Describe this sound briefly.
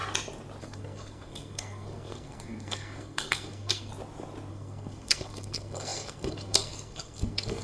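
Spoons clinking and scraping on plates, with chewing, in short irregular clicks over a steady low hum.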